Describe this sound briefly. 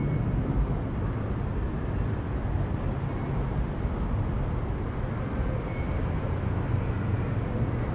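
Steady city road traffic: engines and tyres running without a break.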